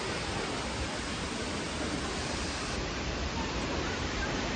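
A large waterfall with several streams pouring over a high rock face: a steady, even rush of falling water.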